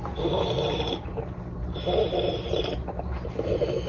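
Gulping water from a plastic water bottle close to the microphone: three swallows, each under a second, about a second and a half apart.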